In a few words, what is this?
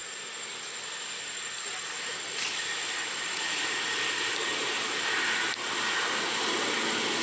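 background noise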